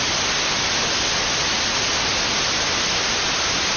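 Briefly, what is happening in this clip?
Steady white noise: a constant, even hiss, strongest in the high frequencies.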